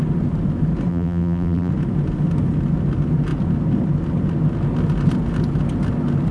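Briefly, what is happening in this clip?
A car's engine and tyre noise while driving, a steady low drone with a few faint clicks.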